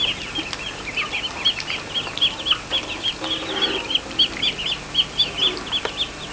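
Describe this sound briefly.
A brood of Muscovy ducklings peeping.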